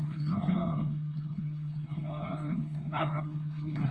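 Indistinct voices of several people talking in a small room, over a steady low hum.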